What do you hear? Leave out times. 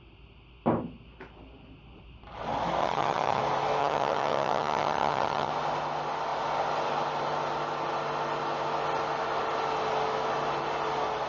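Handling knocks as a block of blue rigid foam is shifted, with one sharp knock.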